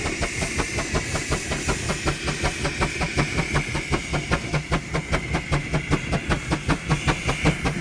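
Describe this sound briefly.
1904 Fowler steam traction engine working under load pulling a plough, its exhaust beating in a fast, steady chuff with mechanical clatter.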